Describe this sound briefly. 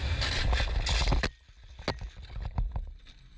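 A Honda CB400 Super Four motorcycle going down in a lowside.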